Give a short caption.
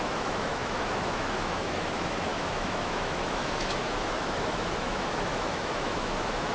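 Steady, even rush of an underground river and waterfall flowing through a cave.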